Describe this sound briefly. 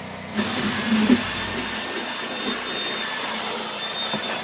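An 18V cordless drill spinning a scrub brush against a plastic truck door panel.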